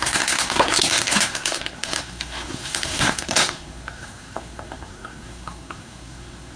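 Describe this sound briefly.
Crinkling and rustling of a white tissue or makeup wipe being handled to take off lipstick, in two spells.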